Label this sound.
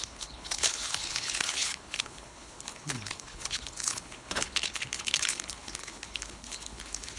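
plastic wrapper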